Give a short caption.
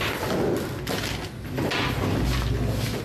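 A few sharp knocks and swishing noises of objects being moved.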